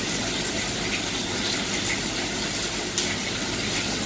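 Steady, low sizzle of onions frying in oil in a pan. A few light clicks come over it as steamed idlis are pried off a plastic idli-maker plate.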